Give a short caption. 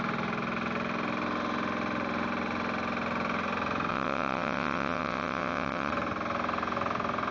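Walk-behind BOMAG double-drum vibratory roller.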